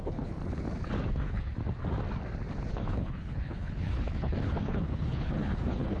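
Wind buffeting the microphone of a camera moving downhill at skiing speed, with the scrape of skis on packed snow underneath.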